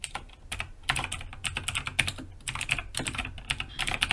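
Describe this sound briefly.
Typing on a computer keyboard: quick runs of keystrokes in several bursts with short pauses between them, as a search is typed in.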